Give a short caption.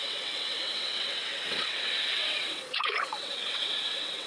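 Water heard through a small camera lowered under the boat on a fishing line: a muffled wash with a steady high whine.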